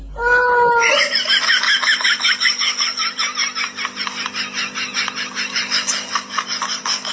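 A short pitched call about half a second in. Then rapid, evenly pulsed high-pitched giggling, about five bursts a second, runs on over a low steady hum.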